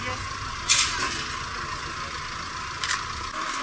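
Hissy outdoor ambience with a low rumble that drops away about three and a half seconds in, and two sharp clicks, the louder about a second in and another about three seconds in.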